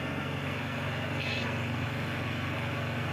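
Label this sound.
kitten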